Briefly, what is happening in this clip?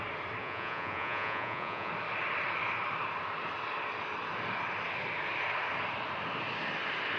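Jet airliner engines.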